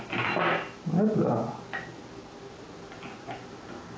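A brief voice sound early on, then a few faint light clicks as an Allen key tightens the mounting bolt of a tactical foregrip clamped onto a Picatinny rail.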